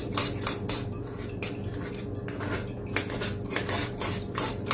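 Metal spoon scraping and pressing cooked tomato pulp against a fine stainless-steel mesh strainer to force it through and hold back the seeds: a run of short, rasping scrapes, about three a second.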